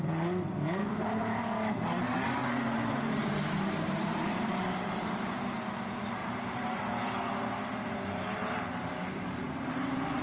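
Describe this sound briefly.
A field of standard saloon speedway cars, several engines running together.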